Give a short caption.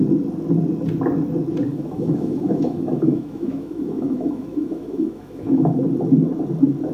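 Low, uneven gurgling rumble of aquarium water circulation, with a few faint clicks.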